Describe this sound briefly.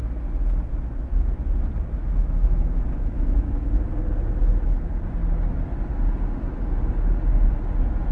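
Steady road and tyre rumble inside a moving car's cabin, deep and even, with the air-conditioning fan's hiss running underneath.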